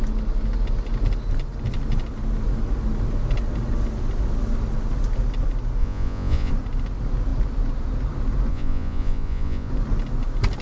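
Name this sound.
car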